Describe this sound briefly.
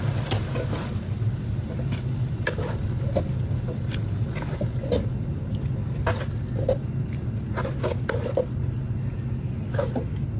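Squid and bell pepper stir-frying in a wok: a steady sizzle with the wooden spatula clicking and scraping against the pan.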